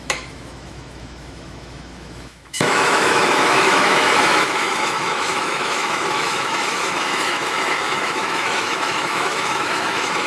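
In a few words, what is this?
file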